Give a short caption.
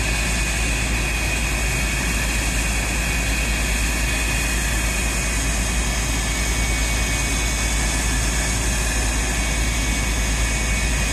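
Canadair CF-104D Starfighter's J79 turbojet running steadily on the ground: a loud, even jet noise with a steady high whine and no change in power.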